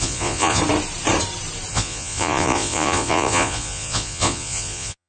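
Kitchen utensil knocking and clinking against a tava griddle while a chapati is pressed and cooked on it: a run of irregular short knocks, two of them louder about halfway through. The sound cuts out completely for a moment near the end.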